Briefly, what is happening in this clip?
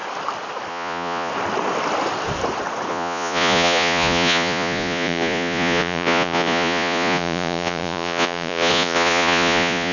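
Baltic Sea waves washing on the shore, with wind on the microphone.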